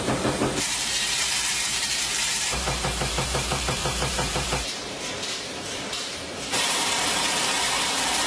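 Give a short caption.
Coin-minting machinery.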